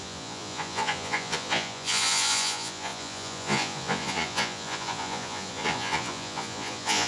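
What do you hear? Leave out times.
Irregular clicks, taps and rattles of hands working a plastic Simplex horn strobe and its screws and wiring loose from its mounting.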